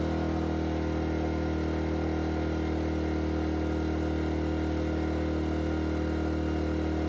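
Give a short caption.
Ryobi RYi2300 inverter generator's single-cylinder four-stroke engine running under load from a 1500-watt space heater.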